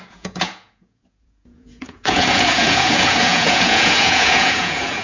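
Electric food chopper's motor running steadily, its blade chopping onion, green chillies, mint and coriander; it starts abruptly about two seconds in, after a few clicks, and eases off near the end.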